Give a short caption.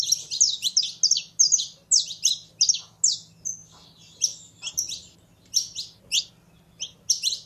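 Saffron finch (canário-da-terra) singing: a long, lively run of quick, sharp high chirps and short trills, delivered in bursts with brief pauses between phrases.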